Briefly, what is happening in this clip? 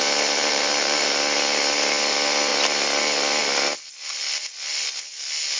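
Woodland Mills HM122 portable bandsaw sawmill running, its engine steady and the band blade hissing through a log.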